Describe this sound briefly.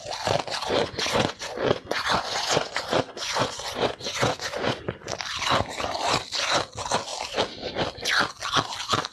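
Close-miked crunching of ice being chewed, in rapid, closely packed crunches.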